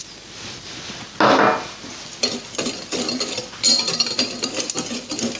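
A single clink about one and a half seconds in, then a stainless wire whisk scraping and tapping irregularly against a glass mixing bowl as dry flour is stirred.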